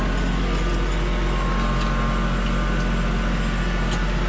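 Kubota B2650 tractor's three-cylinder diesel engine running steadily, heard from inside the closed cab.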